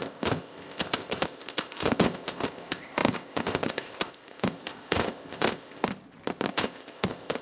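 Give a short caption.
Fireworks display.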